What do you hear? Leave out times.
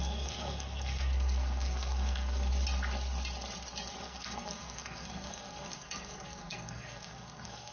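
Neyyappam batter deep-frying in hot oil in a metal kadai.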